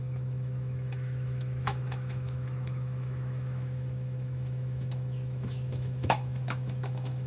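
Crickets chirping steadily in a high-pitched drone over a low steady hum, broken by two sharp taps, a light one about one and a half seconds in and a louder one about six seconds in.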